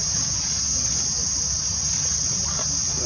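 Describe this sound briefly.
Steady, high-pitched insect chorus over a low rumble.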